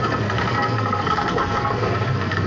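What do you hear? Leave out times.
Street stock race car's engine running, heard from inside the caged cockpit, its pitch rising and falling a little as the car circulates. A steady high whine runs alongside it.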